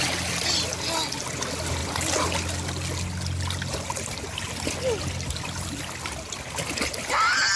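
Shallow seawater splashing and sloshing around children playing in it among rocks, with scattered small splashes. A child's voice calls out briefly near the end.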